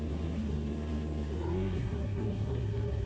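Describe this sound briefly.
ATV engine running at a steady pitch.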